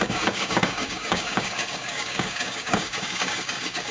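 Butter sizzling in a nonstick skillet as seasoned bread slices toast in it. Irregular clicks and scrapes come through the hiss as the slices are shifted around in the pan.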